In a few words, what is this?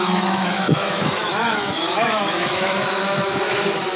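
drone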